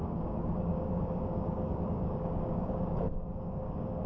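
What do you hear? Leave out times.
MAN SL 202 city bus heard from inside the passenger cabin while driving, its engine running steadily along with road noise. The low engine note steps in pitch several times.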